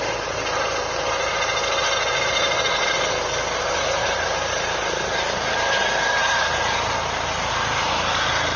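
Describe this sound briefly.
Air ambulance helicopter descending to land.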